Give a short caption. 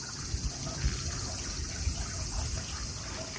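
Water running from a hose pipe into a cooler of water, trickling and splashing, over a steady high-pitched chorus of insects.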